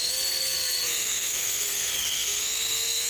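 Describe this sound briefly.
Handheld electric angle grinder running continuously as its disc cuts along the edges of a fiberglass loster mold. Its high whine sags in pitch several times as the disc bites into the material, and climbs back when it runs freer.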